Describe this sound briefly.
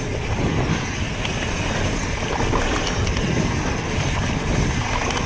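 Mountain bike rolling fast down a dirt forest singletrack: steady rumble of tyres on dirt and rattle of the bike, with wind buffeting the microphone.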